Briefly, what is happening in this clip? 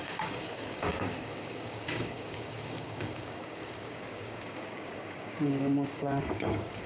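Sliced onions frying in oil in a pan on a gas stove: a steady sizzle.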